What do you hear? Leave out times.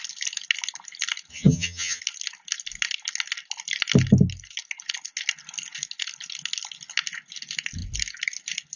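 Underwater reef ambience: a steady, dense crackling, broken a handful of times by short low thumps.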